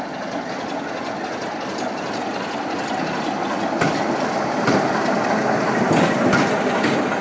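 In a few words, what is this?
train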